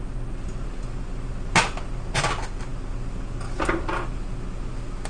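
Sharp knocks and clatter of kitchen items being picked up and handled at the counter, with the loudest knock about two seconds in and a few lighter ones after it.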